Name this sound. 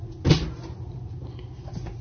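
knock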